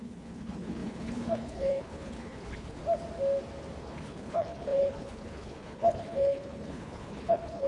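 A common cuckoo calling five times, each call a short higher note dropping to a longer lower one, repeating about every second and a half over a steady faint hiss.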